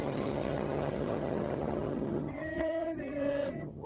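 Wind rushing over a small camera microphone during a parachute descent. About two and a half seconds in, a person's voice gives a long, held call lasting about a second.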